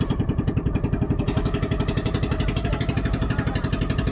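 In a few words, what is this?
boat engine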